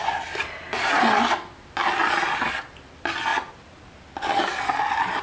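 A stylus scratching the black coating off a rainbow scratch-art board, in about six short spells of strokes with brief pauses between.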